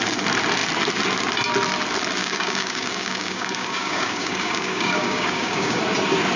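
Curry leaves, garlic and dried red chillies sizzling and crackling in hot oil in an aluminium pot, the tempering for a curry, while a long metal spatula stirs them.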